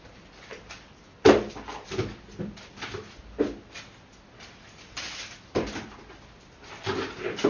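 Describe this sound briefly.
Irregular thumps and scuffs of a cat pouncing, landing and scrambling on carpet while chasing a feather wand toy.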